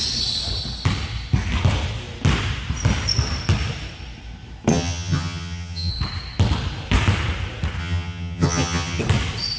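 A basketball bouncing on a hardwood gym floor, with uneven thuds that echo in the large hall. Short high squeaks of sneakers on the floor come between the bounces.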